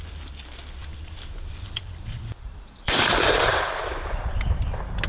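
A single shot from a Baikal IJ-58MA side-by-side shotgun's left barrel about two and a half seconds in, its report echoing away over the next couple of seconds. Before it, footsteps and rumble as people walk through grass.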